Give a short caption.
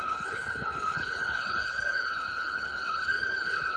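A siren sounding continuously at one high pitch that wavers slowly up and down, over a steady low rumble.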